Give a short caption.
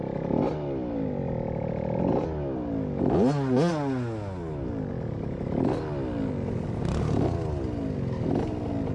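Dirt bike engine revved up and down over and over while riding slowly, each blip of the throttle a quick rise and fall in pitch.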